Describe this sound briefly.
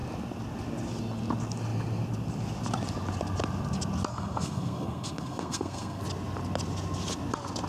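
Tennis ball being hit back and forth on a hard court.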